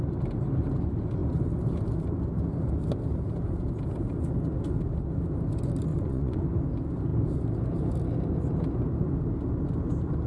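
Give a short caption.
Steady low road and engine rumble heard from inside the cabin of a car driving at speed.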